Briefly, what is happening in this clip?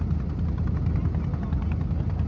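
Boat engine running steadily under way, a loud low drone, with water rushing and splashing past the hull.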